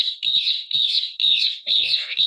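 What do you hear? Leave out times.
Rose-ringed parakeet calling.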